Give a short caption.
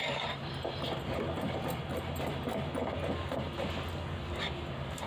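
A spoon stirring thick cake batter in a glass bowl: irregular clinks and scrapes of the spoon against the glass.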